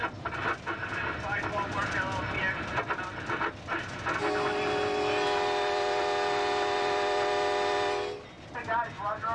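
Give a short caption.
Cab noise of a diesel locomotive running along the track, with wavering high squeals over the steady rumble.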